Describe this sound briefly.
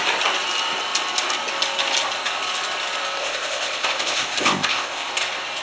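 Roomba robot vacuum running on a hardwood floor: a steady whir with a faint hum.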